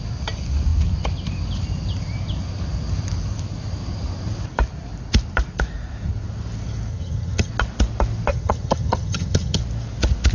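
Cleaver chopping meat on a round chopping block. A few sharp knocks come about four seconds in, then a faster run of about three chops a second near the end.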